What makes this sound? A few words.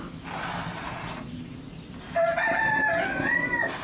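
rooster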